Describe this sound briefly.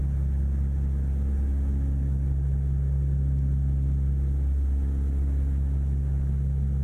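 Twin Rotax 912 four-cylinder engines and propellers of a Tecnam P2006T in flight, heard inside the cabin as a loud, steady drone.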